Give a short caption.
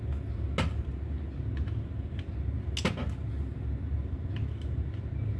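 Small hand tools clicking at a repair bench.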